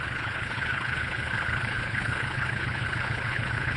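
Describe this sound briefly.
Diesel locomotive of an approaching passenger train running under power: a steady low engine drone that slowly grows louder as it nears and passes close by, with rolling noise from the train on the rails.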